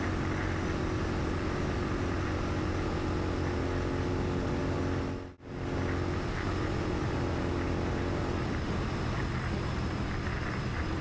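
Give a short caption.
Royal Enfield 650 parallel-twin motorcycle engine pulling hard at motorway speed, its pitch slowly climbing as the revs build, over steady wind rush.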